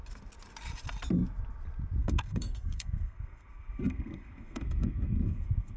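Metal hand tools clinking and knocking as a combination wrench and then a socket ratchet are handled and fitted onto a bolt, with scattered sharp clicks and a short quick run of clicks, over a low rumble.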